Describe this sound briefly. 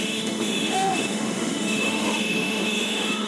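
Several motorcycle engines running together at riding speed around a racing horse cart, with men shouting over them and wind on the microphone.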